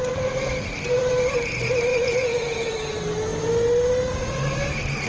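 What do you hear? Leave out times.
Electric go-kart's motor whining, its pitch rising and falling as the kart speeds up and slows through the corners.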